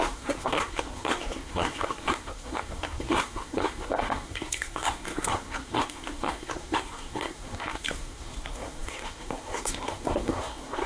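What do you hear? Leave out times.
Close-miked eating sounds: a person chewing food, with many crisp crunches one after another.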